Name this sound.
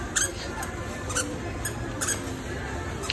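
squeaks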